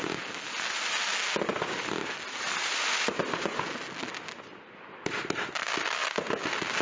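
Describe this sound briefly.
X-Cite Night Ghost compound firework cake firing: shots bursting overhead into a dense, rapid rattle of many small pops from crackling stars.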